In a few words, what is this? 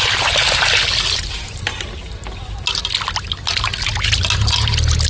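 water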